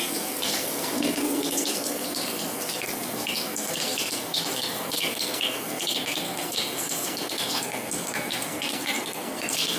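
Hot oil sizzling and crackling in a kadai as vadas deep-fry, with many small pops throughout.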